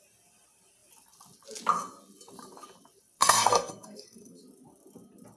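Stainless steel lid clanking onto a steel cooking pot: a light clink about two seconds in, then a louder metallic clatter as the lid settles on the rim, and a small tap near the end.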